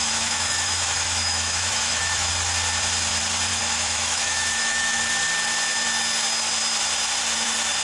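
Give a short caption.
Electric drill with a spade bit boring an eye hole through a pumpkin's rind, running at a steady full-speed whine.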